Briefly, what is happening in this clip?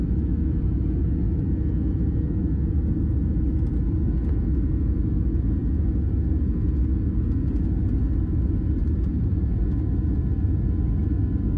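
Boeing 737-800 jet airliner heard from inside the cabin.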